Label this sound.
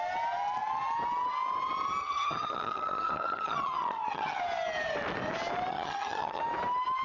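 police siren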